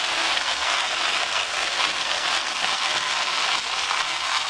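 Beef, bell pepper and onion stir-fry sizzling steadily in a stainless steel skillet.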